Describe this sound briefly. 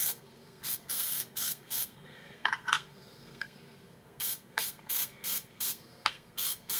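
Aerosol can of auto degreaser sprayed in many short squirts onto the greasy gears of a Kenwood Chef mixer gearbox, to dissolve the old grease.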